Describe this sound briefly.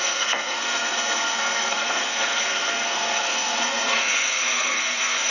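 Bandsaw running and cutting through a thick walnut board along a curved spoon outline: a loud, steady whir.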